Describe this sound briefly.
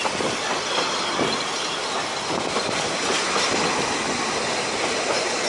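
Narrow-gauge railway passenger carriages rolling past at close range: a steady rumble of wheels on track with irregular clicks and clacks as the wheels cross rail joints.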